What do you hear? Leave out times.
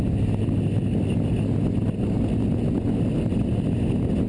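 Motorcycle riding at road speed, heard from the bike's own mounted camera: a loud, steady rush of wind and road noise over the engine drone. The engine note shifts a couple of times along the way.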